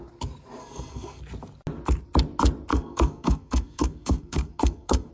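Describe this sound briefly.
Wooden pestle pounding garlic cloves in a wooden mortar. A few uneven knocks come first.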